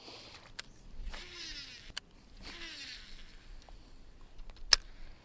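Fishing line pulled off a baitcasting reel in three short zipping whirs, each winding down in pitch as the spool slows, with about four sharp clicks from the reel between them, the loudest about four and a half seconds in. The line is being stripped to cut off a frayed section and retie the lure.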